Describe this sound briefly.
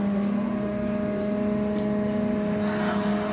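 Cabin sound of a MAZ-203T70 trolleybus running at a steady speed: the electric traction drive hums on several held, unchanging tones over a constant rush of road and tyre noise.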